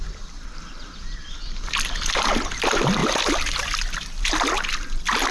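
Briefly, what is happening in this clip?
Stream water sloshing and splashing.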